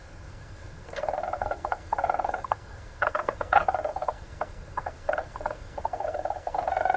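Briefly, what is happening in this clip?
Weasels in a mating attempt, making repeated bursts of rapid trilling.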